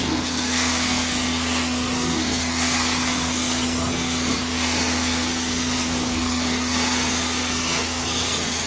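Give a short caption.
Carpet extractor cleaning wand running: steady vacuum suction noise with the hiss of its hot-water spray, over a constant low hum, as the wand is worked across carpet tiles.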